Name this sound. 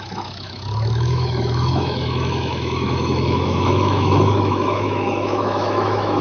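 backhoe loader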